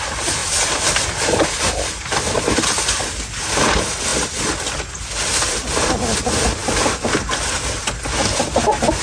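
Chickens clucking faintly.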